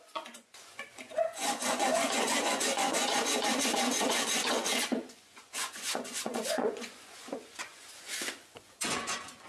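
Hand pull saw with an orange handle held flat on a wooden stool seat, cutting the wedged leg-tenon ends flush with rapid back-and-forth rasping strokes for a few seconds, followed by a few lighter, scattered strokes and scrapes.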